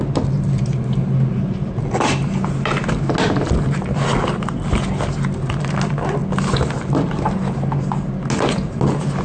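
A cardboard mailer box being opened by hand: scattered rustling, scraping and crinkling of the flaps and packing, with a few sharper cardboard snaps about one and a half seconds in and twice near the end, over a low steady hum.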